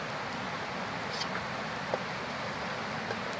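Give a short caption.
Peanuts frying in oil in a steel wok over a wood fire: a steady sizzling hiss, with a few sharp clicks of a metal spatula against the wok.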